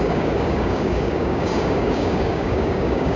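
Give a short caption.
R62 subway train pulling into the station.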